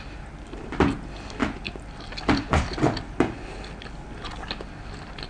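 Close-miked chewing of a mouthful of sushi: soft wet mouth clicks and smacks, clustered between about one and three and a half seconds in, with a few fainter ones near the end.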